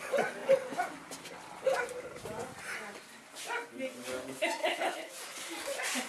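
Several people talking at once, indistinct, with some laughter mixed in.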